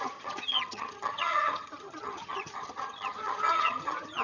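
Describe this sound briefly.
A flock of domestic hens clucking and calling over and over while feeding: short, overlapping calls, one after another.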